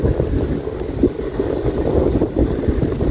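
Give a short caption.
Wind rumbling on the microphone and tyre noise of a bicycle being ridden.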